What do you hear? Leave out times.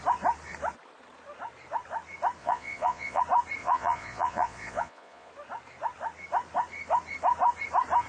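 Zebra barking call.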